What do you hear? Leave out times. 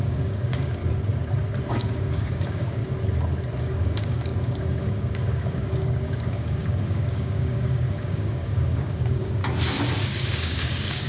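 Samosas deep-frying in a wok of hot oil, a steady sizzling and bubbling over a constant low hum.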